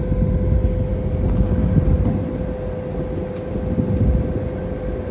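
A ferry's engines and machinery running: a steady low rumble with a constant hum-like tone above it.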